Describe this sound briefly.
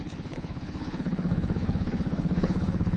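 A small sailboat's motor running steadily under way, with a fast even pulse.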